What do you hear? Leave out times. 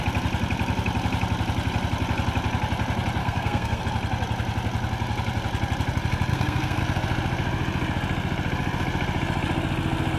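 A 12 hp two-wheel power tiller's single-cylinder diesel engine chugging steadily under load as it drags a leveling ladder through flooded paddy mud.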